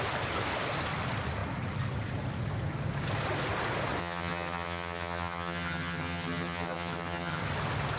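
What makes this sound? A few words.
ocean waves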